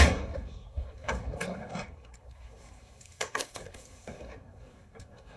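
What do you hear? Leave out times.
Handling noise of tools and the dryer's metal parts: a sharp click.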